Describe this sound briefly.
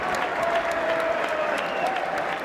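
Large audience of members of Congress giving a standing ovation: sustained, dense applause of many hands clapping, with faint voices underneath.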